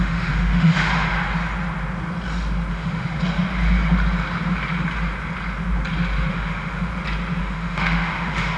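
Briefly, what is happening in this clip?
Ice hockey rink sounds over a steady low hum: occasional sharp knocks of sticks and puck and skate scrapes.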